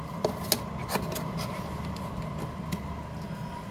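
A few short plastic clicks in the first second or so as a clear tube is pushed into a plastic clip stand, over a steady low background hum.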